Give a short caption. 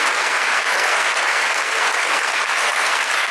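A large audience applauding.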